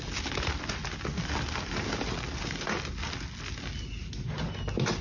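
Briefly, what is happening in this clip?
Hands crushing and crumbling soft chunks of gym chalk into powder: faint crumbly crunching and crackling.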